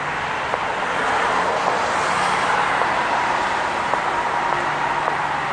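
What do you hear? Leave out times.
Outdoor city street ambience: a steady wash of passing traffic with faint voices of people nearby.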